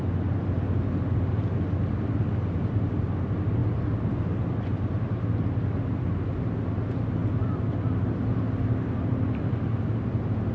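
A ship's engine drones steadily as a constant low hum, over a wash of wind and water noise.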